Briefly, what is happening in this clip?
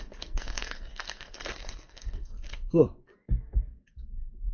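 Foil wrapper of a Pokémon card booster pack being torn open and crinkled by hand.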